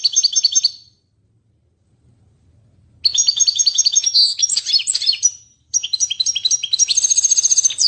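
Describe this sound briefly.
Caged goldfinch singing.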